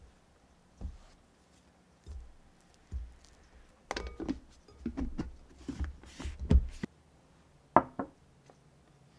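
Hands working an oiled ball of bread dough in a glass bowl: a few soft dull thumps, then a busier run of knocks and rubbing as the ball is flipped over. About a second later there is one sharp knock from a plastic bowl lid.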